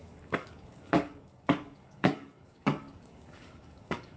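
Footsteps on a hard floor: five evenly paced steps, then a short pause and two more near the end.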